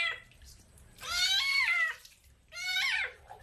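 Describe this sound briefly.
Kitten meowing repeatedly while being bathed.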